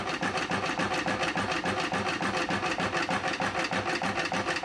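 Homemade Stirling engine with a rubber diaphragm running, a rhythmic rubbing and scraping at about four strokes a second that sounds really sad. The scraping comes from the aluminium-can displacer rubbing and crunching inside, which the builder takes for a can crushed after overheating.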